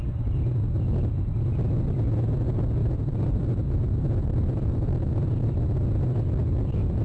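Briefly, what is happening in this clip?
A steady, loud low rumble.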